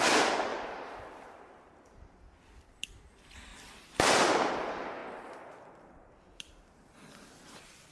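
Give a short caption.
Firecrackers going off one at a time on the ground.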